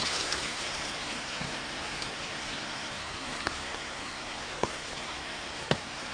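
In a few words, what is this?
rain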